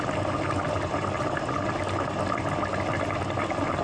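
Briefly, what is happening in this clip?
Mutton stock boiling hard in a pot on high flame, bubbling and crackling steadily as it reduces down to a thick gravy.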